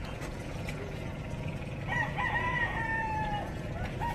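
A rooster crowing once, a single long call that starts about one and a half seconds in and lasts about a second and a half.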